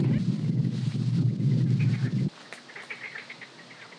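Loud, blustery wind rumble on the microphone, which cuts off suddenly about two and a half seconds in. Faint bird chirps follow in the quieter outdoor background.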